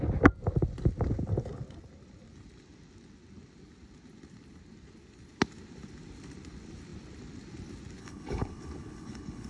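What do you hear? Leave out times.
Campfire of split wood in a stone ring burning with a steady low rush, broken by a few sharp single pops and crackles.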